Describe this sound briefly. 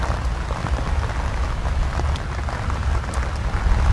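Steady outdoor ambience: an even, rain-like hiss over a low, fluctuating rumble.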